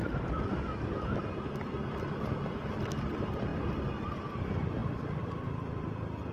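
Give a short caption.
Small motorcycle engine running steadily while riding along, with wind rushing over the microphone and a faint wavering whine.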